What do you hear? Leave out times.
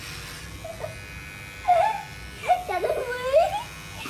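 Corded electric hair clippers buzzing steadily as they cut a child's hair.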